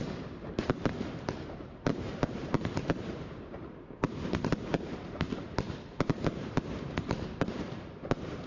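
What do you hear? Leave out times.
Aerial fireworks bursting overhead in a rapid stream of sharp bangs, with a few brief thinner spells.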